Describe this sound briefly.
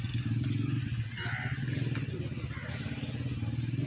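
A low, steady rumbling drone with a fluttering texture.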